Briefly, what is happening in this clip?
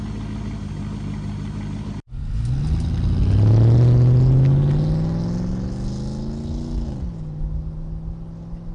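1999 Chevrolet Silverado's 5.3L LM7 V8 through straight exhaust tubing in place of the muffler, revved in about nine quick throttle blips over a rumbling idle, each rising and falling in pitch.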